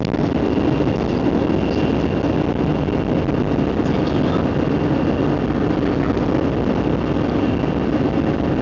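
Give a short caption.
Steady cabin noise of an Airbus A321 taxiing, a low engine and air-conditioning rumble and hum heard from a window seat.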